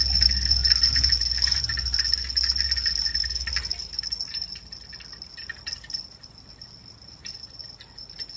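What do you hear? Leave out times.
Insects chirring in a steady high-pitched tone, with faint irregular clicks throughout.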